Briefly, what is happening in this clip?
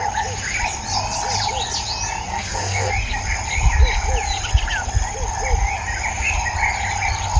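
Savanna ambience: many short bird chirps over a steady, pulsing animal chorus.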